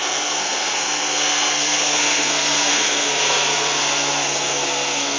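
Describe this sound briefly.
60 hp outboard engine running steadily with the boat under way, its drone under a loud rush of wind and water.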